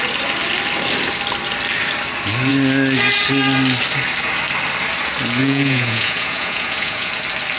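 Steady rush of running water, with a man humming or singing a few drawn-out notes about three seconds in and again near six seconds.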